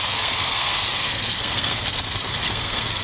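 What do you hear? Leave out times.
Freefall wind rushing steadily over a skydiver's body-worn camera microphone, an even, unbroken roar.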